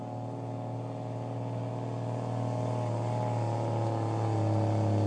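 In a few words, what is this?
truck engine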